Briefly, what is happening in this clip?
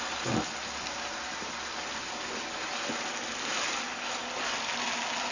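Chicken breast fillets sizzling steadily in a hot non-stick frying pan as more pieces are laid in.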